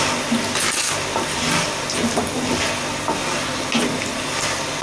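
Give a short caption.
Wooden spatula stirring a thick shrimp sauce in a speckled enamel pan: irregular taps and scrapes of the spatula against the pan, with the wet squish of the sauce, over a faint steady low hum.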